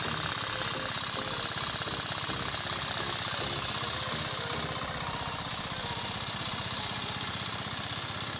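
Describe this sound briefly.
Small engine of a walk-behind two-wheel tractor (power tiller) running steadily with a rapid, even knocking beat as it works a muddy rice paddy.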